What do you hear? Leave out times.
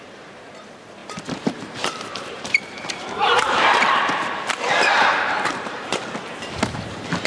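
Badminton rally in an indoor arena.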